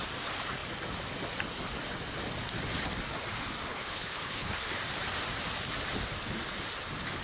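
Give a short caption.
Whitewater rapids rushing loudly around a kayak, heard close from the boat.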